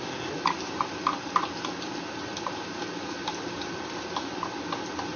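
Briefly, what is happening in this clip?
Minced garlic sizzling in hot oil in a frying pan. Over it come irregular light clicks and taps as a wooden spatula scrapes the garlic out of a glass bowl and stirs it in the pan.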